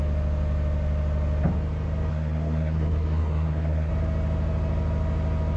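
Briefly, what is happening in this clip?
Log truck's diesel engine.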